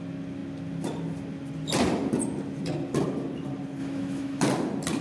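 Badminton rackets striking a shuttlecock during a doubles rally: a series of sharp hits roughly a second apart, echoing in the hall. The two loudest, likely smashes, come about two seconds in and near the end.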